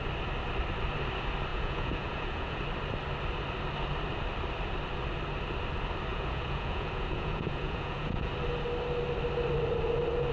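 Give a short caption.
Vancouver SkyTrain approaching and drawing close, getting steadily louder.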